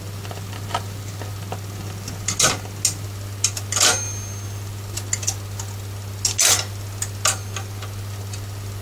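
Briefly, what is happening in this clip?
Automatic record changer of a Graetz Grazioso radiogram cycling between 7-inch singles: the tone arm lifts and swings out with a run of sharp mechanical clicks and clunks.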